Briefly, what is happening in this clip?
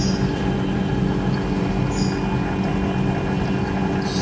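A steady low hum made of several pitched tones.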